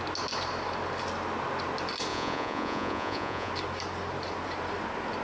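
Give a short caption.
A handful of sharp metallic clicks and ticks from a brass type F oxygen fitting and gauge assembly being screwed by hand onto an oxygen cylinder's valve, over a steady low hum.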